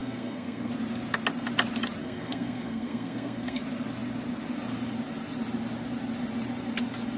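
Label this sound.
wiring connectors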